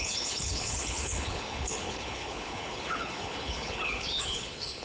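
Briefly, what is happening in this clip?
Songbirds singing in the woods.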